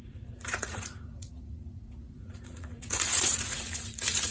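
Small plastic parts clicking as they are handled, then plastic packaging crinkling and rustling from about three seconds in, with a sharp crackle a little later. A faint steady hum runs underneath.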